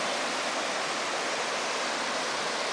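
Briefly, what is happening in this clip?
Creek water rushing and splashing over an old stone masonry weir and down small rocky rapids: a steady, even rush.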